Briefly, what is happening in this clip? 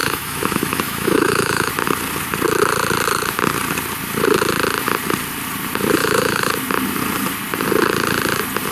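Domestic cat purring while being stroked on the cheek and head.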